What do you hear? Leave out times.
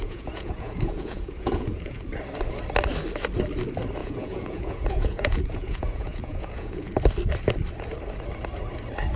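Wind rumbling on the microphone and water washing against a small boat's hull, with scattered sharp knocks.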